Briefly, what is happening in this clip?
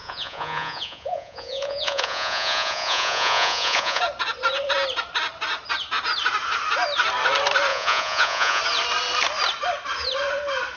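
Chickens clucking, with a constant run of quick high peeps over repeated lower clucks.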